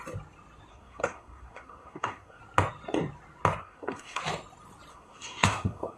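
Silicone spatula stirring thick flour batter in a plastic mixing bowl: faint, irregular taps and soft scrapes as the spatula knocks against the bowl, roughly one to two a second.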